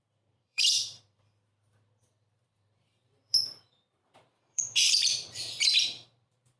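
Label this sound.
lovebird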